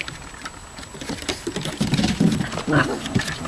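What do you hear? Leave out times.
Two Boston terriers play-fighting.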